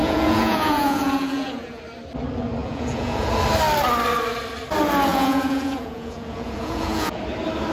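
Formula 1 cars with turbocharged V6 hybrid engines passing at speed one after another, about four in turn, each engine note swelling and then falling in pitch as it goes by.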